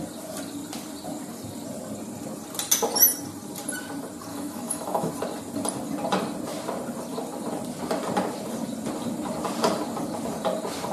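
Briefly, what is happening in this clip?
Plastic clicks, scrapes and rattles as the mounting frame of a concealed toilet cistern's flush-plate opening is unclipped and worked loose by hand.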